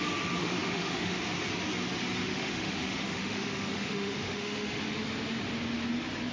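Santiago Metro NS93 train's GTO-inverter traction motors whining in steady tones over the train's running noise. The pitch of the whine rises slowly, as it does while the train gathers speed.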